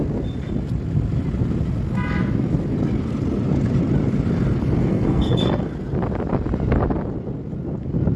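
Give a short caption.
Motor scooter riding along a town street, its engine and road noise steady throughout.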